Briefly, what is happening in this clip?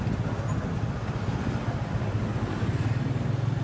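Motorbike engine pulling a tuk-tuk, heard from the passenger carriage: a steady low engine drone under road and wind noise.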